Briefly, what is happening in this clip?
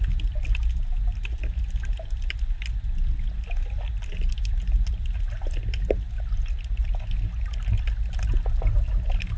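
Muffled underwater sound picked up by a GoPro inside its waterproof housing: a steady low rumble of moving water with scattered sharp clicks.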